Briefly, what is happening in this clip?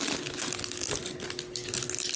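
Foil trading-card pack wrappers crinkling and tearing as packs are ripped open and the wrappers handled, in repeated bouts with short pauses between. A faint steady hum runs underneath.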